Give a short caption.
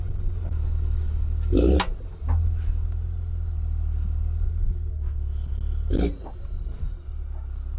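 Nurol Makina Yörük 4x4 armoured vehicle running, a steady low drone.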